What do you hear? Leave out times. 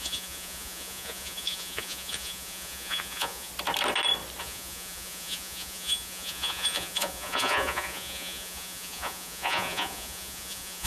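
Metal clicks and clinks from a cast-iron pillow-block bearing cap being set in place and its bolts fitted and snugged down with an adjustable wrench.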